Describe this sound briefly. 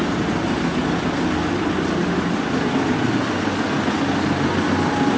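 Opel Vectra's engine idling steadily in an enclosed garage.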